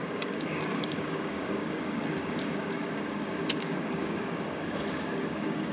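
A steady mechanical hum with a faint constant tone, and scattered light clicks, one sharper tick about three seconds in.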